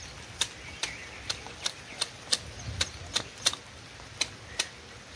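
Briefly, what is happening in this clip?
Manual hedge shears snipping a ficus topiary.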